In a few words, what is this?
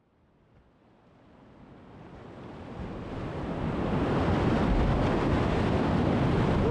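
river rapids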